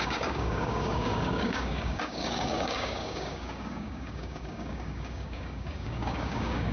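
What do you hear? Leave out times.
Skateboards rolling over stone paving with a steady rumble. Several sharp clacks and impacts are spread through it: boards popping, landing and slapping down during tricks.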